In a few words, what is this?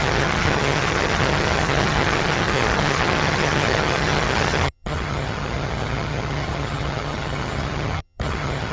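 ambient noise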